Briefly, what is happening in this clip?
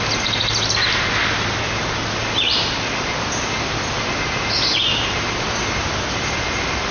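Birdsong ambience: small birds chirping.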